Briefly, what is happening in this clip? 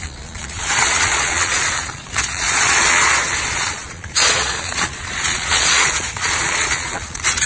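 Heavy rain pouring steadily.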